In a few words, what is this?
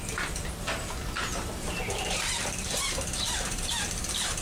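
spray bottle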